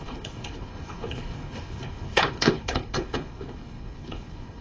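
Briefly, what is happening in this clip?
Ratchet socket wrench clicking as the belt cover bolts of a Yamaha Grizzly ATV are run in.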